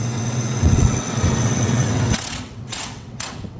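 Snap-on cordless impact gun driving a hose-clamp screw on intercooler piping. It runs in one steady whine for about two and a half seconds, then gives a string of short trigger bursts, two or three a second, as the clamp is snugged down.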